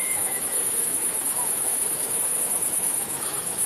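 Crickets chirping steadily at night, a continuous high-pitched trill.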